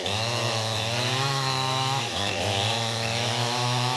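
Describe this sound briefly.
Petrol chainsaw running under load, ripping lengthwise along a squared log. The engine speed wavers up and down as the chain cuts.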